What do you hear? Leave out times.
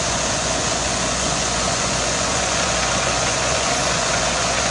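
An engine running steadily at a constant speed.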